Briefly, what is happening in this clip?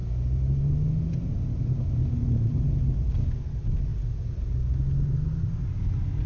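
BMW M6's V10 engine pulling at moderate revs, with several short rises in pitch as it accelerates through the gears, over tyre and road noise.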